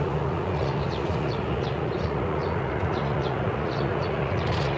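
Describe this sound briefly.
Embraer E190-E2's Pratt & Whitney PW1900G geared turbofans running steadily at idle as the airliner taxis.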